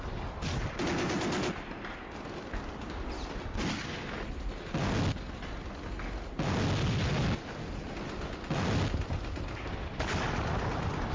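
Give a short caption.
Battle soundscape of rapid machine-gun and rifle fire going on almost without pause, broken by heavy booms now and then.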